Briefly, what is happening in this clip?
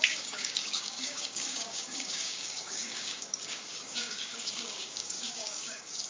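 Pull-down kitchen faucet sprayer running steadily, the spray splashing onto a wet puppy's coat and into a stainless steel sink.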